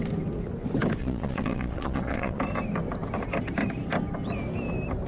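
Irregular clicks, knocks and rattles of fishing tackle and kayak fittings being handled while a small halibut is lifted aboard and gripped for unhooking, with a couple of short squeaks.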